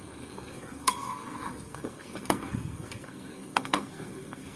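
Metal ladle stirring curry in an aluminium wok, knocking and clinking against the pan several times, the first clink about a second in with a brief ring.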